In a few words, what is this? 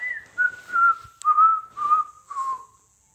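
whistling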